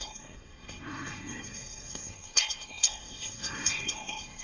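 Livestock calling twice, each a low call falling in pitch, with a bell clanking and ringing between the calls.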